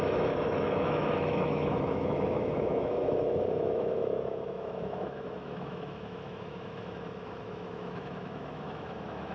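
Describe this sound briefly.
Motorcycle engine running steadily under way, heard from on board with road and wind noise.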